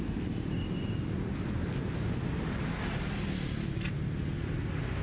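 A motor vehicle engine running steadily, a low rumble at an even level, with street traffic noise around it.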